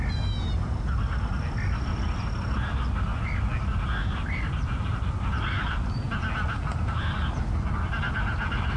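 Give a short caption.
A flock of waterfowl calling in many overlapping short calls over a steady low rumble.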